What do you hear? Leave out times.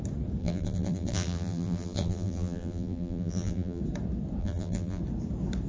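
Typing on a computer keyboard: irregular bursts of key clicks over a steady low background hum.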